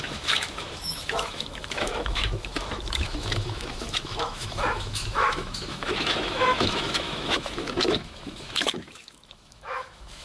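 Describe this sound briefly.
Weimaraner puppies eating wet food from a galvanized metal tub, a busy run of small irregular smacking, slurping and clicking sounds, with water sloshing as they move about in a shallow pool.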